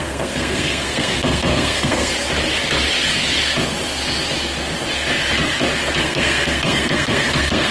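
Metal blast cap being hand-threaded onto a greased rifle barrel's muzzle threads: irregular light clicks and rubbing of metal on metal, coming thicker near the end, over a steady hiss and low hum.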